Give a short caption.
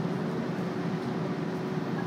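Steady hum of a subway train standing at an underground station platform.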